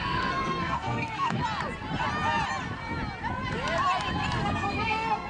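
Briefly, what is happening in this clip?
Many overlapping voices of soccer players and sideline teammates calling and shouting across the field during play, none clear enough to make out as words.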